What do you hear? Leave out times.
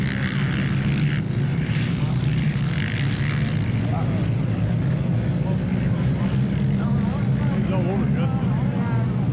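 Several ATV engines racing together in a steady, loud drone, their pitch rising and falling as the riders accelerate and back off.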